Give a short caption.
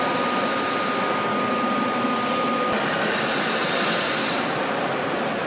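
Steady rumble and hiss of a train standing or moving in a large railway station train shed.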